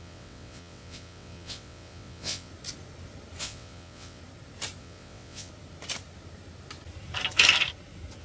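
A series of sharp, high clicks or snaps, irregular and roughly a second apart, with a longer, louder rasping burst near the end.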